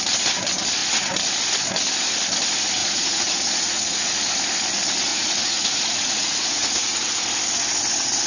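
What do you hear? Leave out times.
Supercharged alcohol-burning Hemi V8 with a 14-71 roots blower, running at a loud, steady idle in a drag boat.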